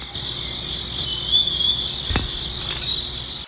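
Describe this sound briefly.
A steady engine-like running sound with a low hum.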